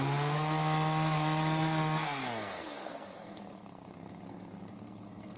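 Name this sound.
chainsaw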